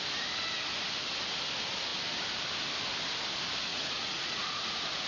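Steady rushing hiss of water spraying and pouring onto shallow water from a water-park play structure's jets.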